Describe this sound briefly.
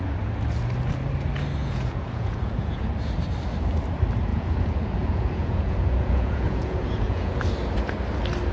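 Street ambience.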